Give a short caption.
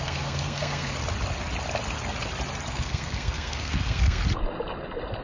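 Water trickling and lapping steadily at the water's edge.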